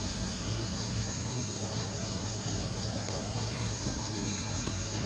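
Low, steady rumble of a train approaching slowly down the line toward a grade crossing, under a constant high insect drone, with a few faint clicks.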